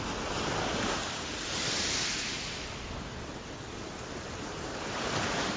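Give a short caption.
Small sea waves breaking and washing up a sandy shore.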